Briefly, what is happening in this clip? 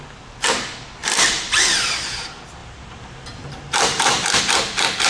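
Cordless impact wrench hammering a sway-bar end-link bolt tight in short trigger bursts.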